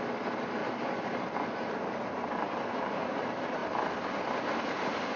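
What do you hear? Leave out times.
Steady road and tyre noise from a car driving on snow-covered roads, heard from inside the cabin.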